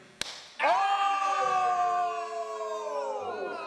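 A single sharp slap on a freshly shaved bald head, about half a second in. It is followed by a long, loud, drawn-out cry of "Oh!" from the man who was hit.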